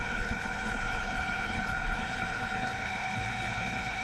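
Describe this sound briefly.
GFE Type 40 screw oil extraction press running under load: a steady whine from its motor and gearbox over an uneven low rumble as the screw presses oil out of a polyurethane foam oil cake.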